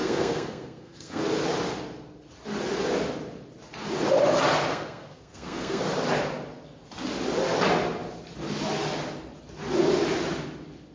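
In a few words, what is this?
rug washing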